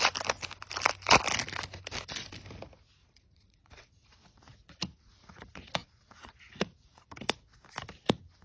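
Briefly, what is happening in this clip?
Commander Legends booster pack wrapper being torn open and crinkled, in two long spells of crackly rustling.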